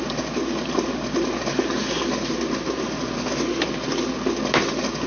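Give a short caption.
Glass electric kettle heating about a quart of water near the boil, with a steady bubbling rumble from the water.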